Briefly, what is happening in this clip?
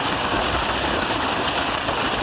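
Waterfall pouring steadily into a rock pool, a constant loud rush of falling water.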